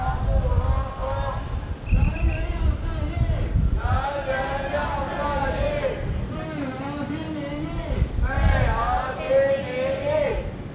National Museum of Taiwan Literature 台灣文學館 - Taiwan's anti-nuclear power movement 反核遊行
People are fighting for the anti-nuclear power.